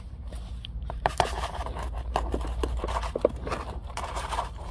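Coarse, gritty succulent potting mix scraping and rattling as it is scooped and tipped from a plastic scoop into a small pot, with scattered light clicks of grit, over a steady low hum.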